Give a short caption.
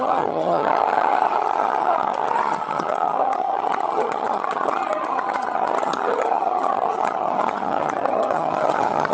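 Football supporters cheering and chanting together after a goal, many voices at once, loud and continuous.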